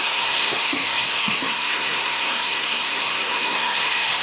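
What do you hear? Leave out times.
Sawmill band saw running and ripping a log as it is fed through the blade: a steady whine over an even hiss, with a few faint knocks.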